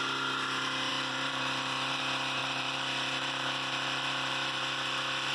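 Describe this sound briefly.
2011 Dodge Caliber's four-cylinder engine held at about 4,000 rpm in Park with the accelerator pressed by a boot, running steadily at high revs.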